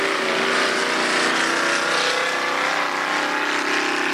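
Speedway sedan race car engines running hard on a dirt oval track, the engine pitch rising and falling as the cars rev through the turns.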